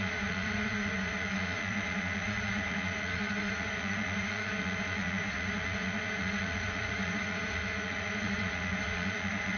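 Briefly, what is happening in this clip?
Small drone's electric motors and propellers humming steadily in flight, heard close up from the onboard camera, with a constant low hum and a high whine that hold the same pitch throughout.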